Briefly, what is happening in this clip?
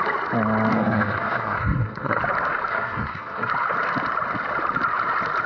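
Water sloshing and rushing around a camera held just under the sea surface by a swimming snorkeler.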